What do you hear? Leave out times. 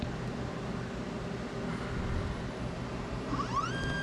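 Anycubic resin 3D printer mid-print, with a low steady hum.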